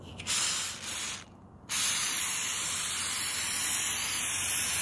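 Aerosol can of truck bed liner spraying a steel bed-frame strut: two short bursts, a brief pause, then one long continuous spray.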